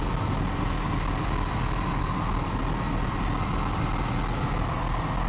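Helicopter engine and rotor noise heard from inside the cabin in flight, a loud, steady drone.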